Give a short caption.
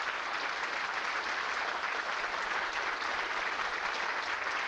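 Audience applauding, a dense, steady clapping that keeps an even level throughout.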